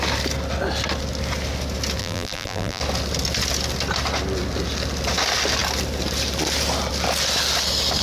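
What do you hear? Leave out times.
Aluminium-foil trays being handled and set down: light clinks and foil crinkles.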